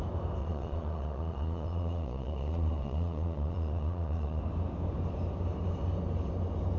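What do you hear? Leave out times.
Vintage semi trucks' diesel engines running at highway speed, with tyre and road noise.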